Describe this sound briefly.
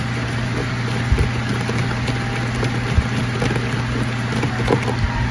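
Hand screwdriver backing out the screw of a generator's plastic air-filter cover: a few faint clicks and scrapes, over a steady low hum.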